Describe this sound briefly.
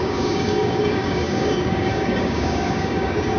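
Toei 5300 series subway train pulling out of a station, heard from inside the car: a steady running rumble with the whine of its GTO-VVVF inverter and traction motors.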